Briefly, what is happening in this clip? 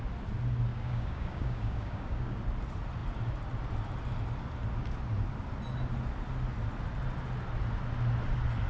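Street traffic: a steady low engine rumble.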